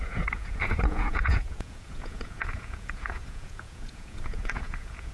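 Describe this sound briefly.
Kayak paddle strokes: water splashing and dripping off the paddle blades beside the hull, with a few sharp ticks of drips or the paddle tapping.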